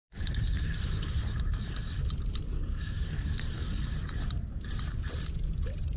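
Wind rumbling on the microphone with jacket fabric rustling against the camera and many small handling clicks and scrapes, after a brief dropout just after the start.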